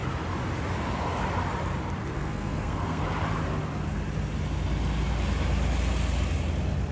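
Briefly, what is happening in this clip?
Road traffic: a continuous engine rumble with several vehicles passing close by.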